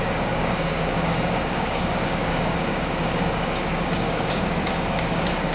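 Steady machinery drone with a low hum. In the last two seconds there is a run of light metallic ticks, about four a second.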